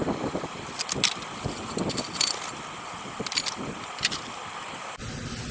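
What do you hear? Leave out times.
Scattered light metallic clinks and knocks of a folding steel fire-pit barbecue and its wire grill grate being handled and set up.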